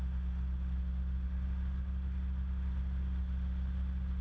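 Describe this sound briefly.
Small personal hovercraft's engine and fan running at a steady speed while gliding over water, a loud, unchanging low drone heard close up from the hull.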